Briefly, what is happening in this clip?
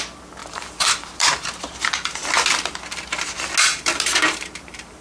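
Plastic snack wrapper crinkling as it is opened and the tart is pulled out. The crinkling is dense.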